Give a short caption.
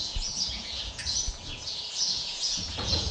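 Many small birds chirping in a dense, unbroken chatter.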